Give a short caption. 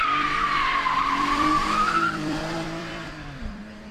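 BMW 330i E90's N52 straight-six revving hard while the rear tyres squeal through donuts, each long, high squeal wavering up and down with the engine. The custom limited-slip differential holds throughout, as the driver judges it. Several spins follow one another, each breaking off abruptly.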